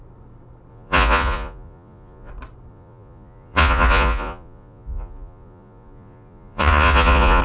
Sound effects > Objects / House appliances
OBJKey-Blue Snowball Microphone, CU Antique, Drop, Pick Up Nicholas Judy TDC
An antique key dropping and picking up.
foley, Blue-Snowball, Blue-brand, key, antique, pick-up, drop